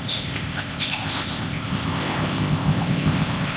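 A small engine running nearby, a low, fast-pulsing drone that slowly grows louder, over a steady high-pitched insect buzz. A few faint short clicks come between about half a second and a second in.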